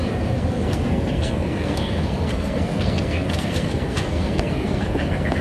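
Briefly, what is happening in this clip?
Outdoor yard ambience: a steady low rumble with faint, scattered short chirps and ticks above it.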